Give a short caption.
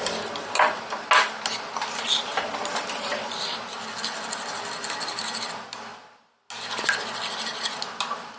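Metal spoon stirring and scraping a thick milky mixture in a ceramic bowl, with clinks against the bowl, in several short takes broken by brief silences.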